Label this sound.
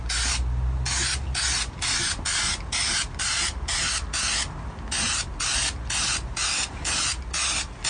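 spray can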